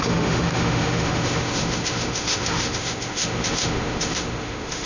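Trading cards from a freshly opened Magic: The Gathering booster pack being handled and slid past one another in the hands: soft, scattered clicks and rustles of card stock, over a steady low hum.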